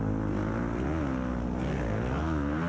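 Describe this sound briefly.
Motocross bike engine running under race load.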